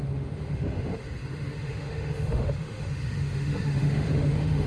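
Double-stack intermodal freight train rolling past: a steady low rumble of wheels on rail, with a couple of clanks about one second and two and a half seconds in.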